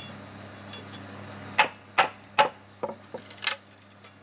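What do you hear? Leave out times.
A heavy cleaver chopping a notch into a green bamboo pole: groups of sharp knocks with pauses between.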